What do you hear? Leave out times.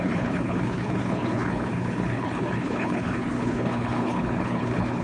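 Steady low hum of aquarium aeration equipment, with the hiss of air bubbles streaming up through the tank water.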